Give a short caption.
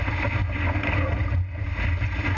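Strong wind buffeting the microphone of a deck-mounted camera on a heeled-over racing sailboat: a loud, steady low rumble over the rush of water and spray along the hull.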